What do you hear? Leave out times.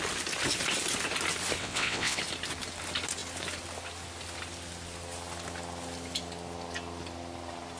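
Rustling and knocking of squash being handled and set into a wooden garden wagon, with footsteps through dry, trampled garden plants.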